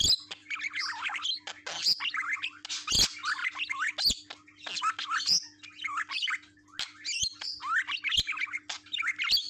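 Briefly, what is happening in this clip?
Male budgerigar chattering nonstop close to the microphone: a fast, unbroken jumble of chirps, squawks and clicks.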